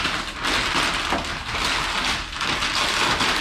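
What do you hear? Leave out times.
Packaging rustling and crinkling as it is handled and pulled away from a boxed winch, an uneven scratchy noise that swells and fades throughout.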